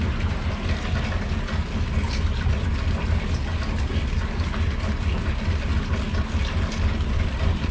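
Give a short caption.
Rain falling steadily, with many small drop hits pattering throughout.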